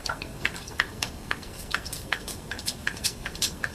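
Pump of a Sukin hydrating mist toner spray bottle pressed over and over, a faint short spritz about three times a second. The pump is giving a weak spray and has yet to prime properly.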